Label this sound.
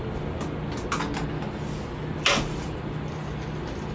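sink tap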